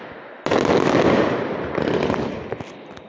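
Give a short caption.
Aerial fireworks display: a rapid string of shell bursts.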